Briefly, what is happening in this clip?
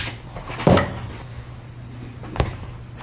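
Workbench assembly sounds.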